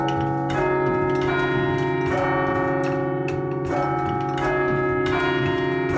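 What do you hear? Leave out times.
A chime of thirteen church bells, cast by John Taylor & Co of Loughborough in 1939, played as a tune from a lever chiming frame.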